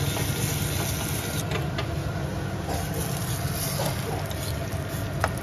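A tempering of onion and garlic frying in a small pan on a gas burner, over a steady low hum, while a silicone spatula stirs it and scrapes it out over a pot of baingan bharta. A sharp clink of utensil on metal comes near the end.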